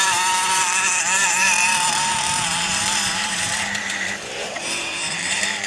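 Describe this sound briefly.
Two-stroke petrol engine of a 1:5-scale FG RC monster truck, revved up and down repeatedly under throttle.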